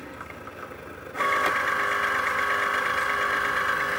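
Cricut Explore Air 2 cutting machine's motors whining steadily as they drive the carriage and mat. A few light clicks come first, and the whine starts suddenly about one and a half seconds in.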